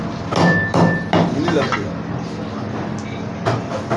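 Heavy meat cleaver chopping goat meat on a wooden chopping block: four hard chops in quick succession in the first second and a half, then a few lighter strikes.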